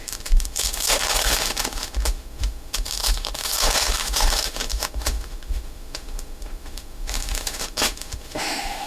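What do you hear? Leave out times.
Foil trading-card packs being crinkled and torn open by hand, in several separate bursts of crackly rustling with quieter pauses between.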